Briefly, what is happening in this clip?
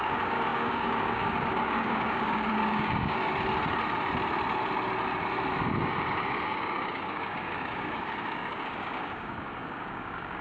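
SAME Explorer 65 tractor with a sickle bar mower, running steadily at a distance, with a low steady hum.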